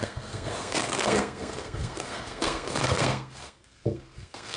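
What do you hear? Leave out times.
Corrugated cardboard shipping box torn open along its tear strip: ripping, scraping and crinkling of cardboard with frequent sharp clicks.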